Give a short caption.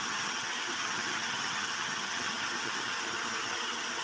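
Countertop electric blender running, blending mango chunks with milk and sugar into juice.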